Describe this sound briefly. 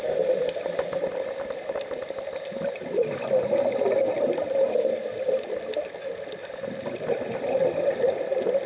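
Underwater bubbling from scuba divers' regulators.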